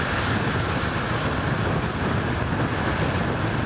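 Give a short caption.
Steady wind buffeting a microphone held out of a moving passenger train's window, over the rumble of the coaches' wheels running on the rails.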